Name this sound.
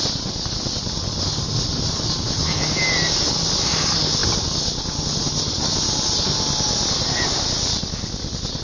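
insects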